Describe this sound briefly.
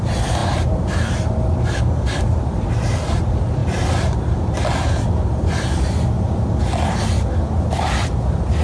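Foam sponge brush stroking varnish across a stretched canvas.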